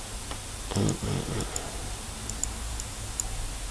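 A few faint, sparse computer mouse clicks over quiet room tone, with a brief low murmur of a voice about a second in.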